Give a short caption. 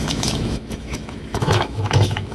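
Plastic puzzle pieces of a 2x2 star cube clicking and tapping as they are twisted and pushed together by hand.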